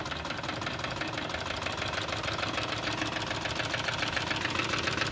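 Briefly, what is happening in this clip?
Wilesco D32 twin-cylinder model steam engine running under steam, a fast, even ticking chuff.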